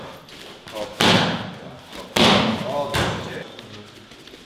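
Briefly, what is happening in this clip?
Gloved punches landing on focus mitts in quick, irregular combinations: sharp smacks, often two or three close together, with voices between the strikes.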